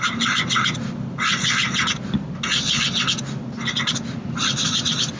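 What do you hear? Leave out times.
Felt-tip marker nib rubbing on shrink plastic in short circular strokes as dots are coloured in.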